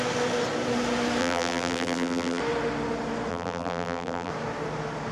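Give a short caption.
Motor vehicle engines running, their pitch and loudness rising and falling as traffic passes.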